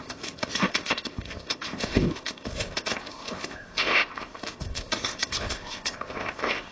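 Duralast 2-ton hydraulic floor jack being pumped to raise a car: a busy run of sharp metallic clicks and rattles, with dull low thumps every second or so.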